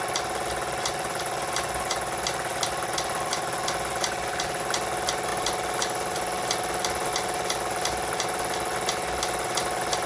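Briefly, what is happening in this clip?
Jensen 25GR model steam engine running steadily and driving belt-powered miniature accessories: a steady mechanical whir with a quick, regular ticking.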